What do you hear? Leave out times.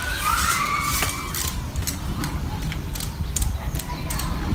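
Trials bicycle hopping on rocks: scattered light knocks and clicks as the tyres and frame strike the stone, over a steady low rumble.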